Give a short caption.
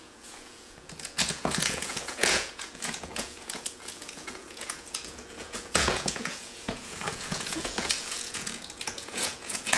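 Scissors slitting packing tape on a large cardboard box.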